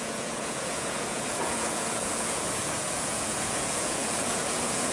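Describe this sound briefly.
Diesel engine of a FAW semi-trailer truck, heavily loaded with steel rebar, running steadily as the rig drives slowly past on a muddy dirt road.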